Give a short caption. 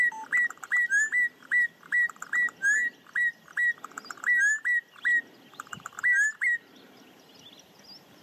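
Bokmakierie singing.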